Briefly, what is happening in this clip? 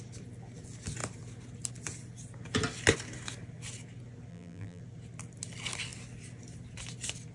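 Double-sided adhesive tape (Tear & Tape) being torn by hand and pressed onto cardstock: faint, scattered tearing and crinkling.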